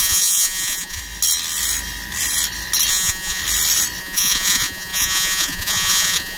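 Foredom flex-shaft rotary grinder running with a steady high whine while its bit grinds a port in a Husqvarna 50 chainsaw cylinder during porting. A scratchy grinding hiss comes and goes in short strokes, about one every half second to second.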